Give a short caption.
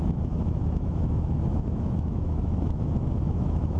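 Steady wind rush on the microphone over the low, even drone of a vehicle driving along at speed.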